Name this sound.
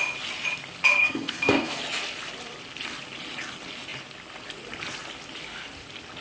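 frying pan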